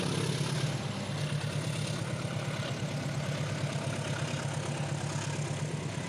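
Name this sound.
diesel locomotive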